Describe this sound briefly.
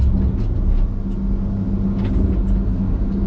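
Diesel engine of a John Deere log loader running steadily, heard from inside its cab.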